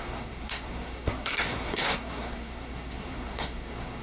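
Small sharp clicks and light rustling from Lego pieces being handled as a rubber tire is worked onto a plastic wheel rim. There are single clicks near the start, a short cluster around two seconds in, and one more click later.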